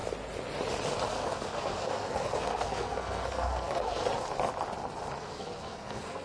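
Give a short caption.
Ambulance van driving away down a gravel road.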